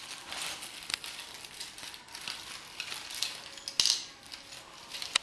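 Hands handling a radio-controlled glider and its parts: rustling and crinkling with scattered small clicks and taps, the two sharpest clicks a little past the middle.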